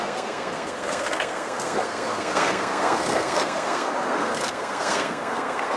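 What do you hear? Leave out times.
City street traffic: a steady wash of cars on the road, with a few brief louder swells as vehicles go by.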